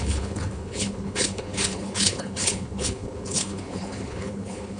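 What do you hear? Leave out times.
Kitchen knife cutting small pieces off a peeled apple held in the hand.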